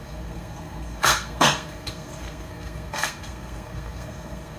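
Nerf Hammershot spring-powered foam-dart blaster firing, with two sharp snaps about a third of a second apart, then a fainter click near the middle.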